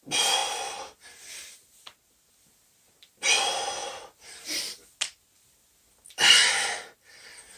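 A man breathing hard from exertion during squat-and-press repetitions: three loud, forceful breaths about three seconds apart, each followed by a softer one, in rhythm with the reps.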